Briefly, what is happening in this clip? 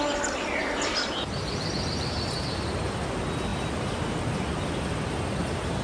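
Rainforest ambience.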